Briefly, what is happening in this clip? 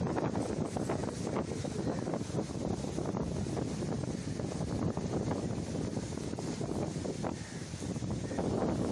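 Low-pitched wind noise buffeting the microphone, starting and stopping abruptly.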